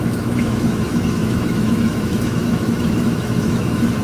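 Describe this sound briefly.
Reef aquarium's running water circulation: a steady trickle of water over a constant low pump hum.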